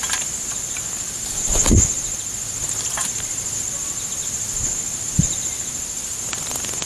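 Steady high-pitched insect trill, like a cricket's, with two or three dull low thumps; the loudest comes about two seconds in.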